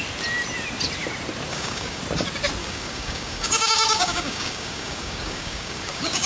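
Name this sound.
goat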